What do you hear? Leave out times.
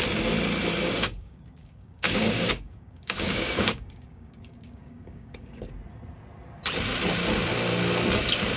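DeWalt cordless drill with a step bit drilling into a sheet-metal van roof panel, run in four bursts.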